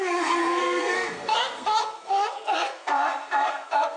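California sea lions barking: one long drawn-out call, then a quick run of short barks, about three a second. The uploader wonders whether they are quarrelling.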